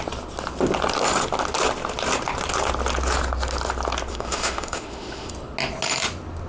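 Small metal parts clinking and rattling on a workbench: metal links of a scale tank track being handled, and steel track pins and washers picked from a loose pile. A run of light clicks gives way to two louder, short rattles near the end.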